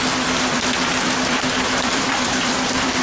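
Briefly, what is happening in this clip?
Recorded steady rain, an even hiss with scattered individual drop ticks. Under it runs a continuous low steady tone, the track's added frequency tone.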